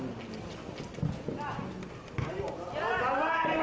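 Football being kicked: two dull thuds about a second apart, followed by voices calling out across the pitch near the end.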